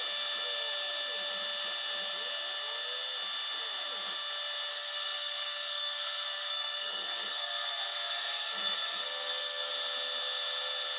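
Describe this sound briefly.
Homebuilt CNC router running steadily as it mills pockets in florist foam: the spindle gives a steady high whine, while a lower tone rises and falls again and again as the motors drive the cutting head back and forth.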